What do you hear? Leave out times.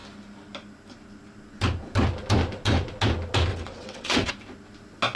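Irregular knocks, thuds and some scraping as a glass-fibre wind-turbine blade mould is unbolted and prised open, its halves handled and set down on a wooden workbench.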